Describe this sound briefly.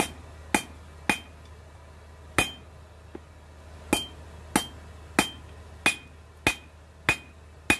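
Hand hammer striking hot coil-spring steel on an anvil while forging a knife blade.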